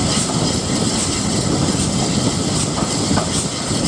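Steam-hauled train running at speed, heard from an open carriage window: a steady rush of wheel and air noise with a regular beat a little more than once a second.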